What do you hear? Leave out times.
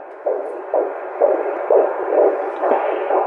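Fetal heartbeat as heard through an ultrasound Doppler monitor.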